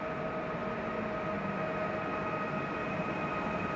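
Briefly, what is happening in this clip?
Pesa Elf electric multiple unit at the platform, its onboard electrical equipment giving a steady hum with a whine of several held tones, growing gradually louder.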